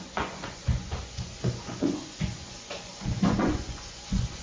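Footsteps and a small dog scampering on a tiled floor during a chase game: irregular thumps and light clicks.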